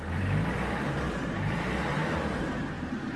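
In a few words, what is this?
forklift engine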